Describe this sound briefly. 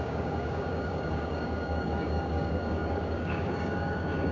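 Two EMD SD40-2 diesel locomotives running past at close range.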